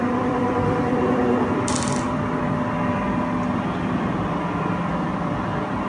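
Zeiss Contura G2 coordinate measuring machine moving its probe head under joystick control: a steady hum from its axis drives, which fades about halfway through. About one and a half seconds in there is one brief, crisp click-like rattle.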